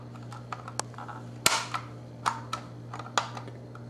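Hard plastic clicks and taps from handling and fitting parts on a Playmobil Volkswagen Beetle toy car, a few sharp clicks spaced about a second apart, over a steady low hum.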